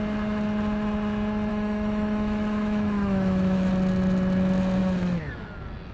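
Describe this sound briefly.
Onboard sound of a radio-controlled model airplane's motor droning, stepped down in pitch several times as the throttle is eased back on approach.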